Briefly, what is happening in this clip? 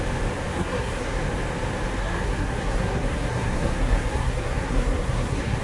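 Car driving along a dirt road, heard from inside the cabin: a steady rumble of engine and tyres on the unpaved surface.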